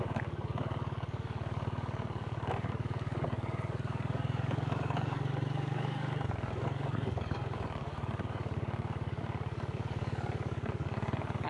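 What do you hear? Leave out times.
Small motorcycle engine running steadily, a loud, low, fast-pulsing hum.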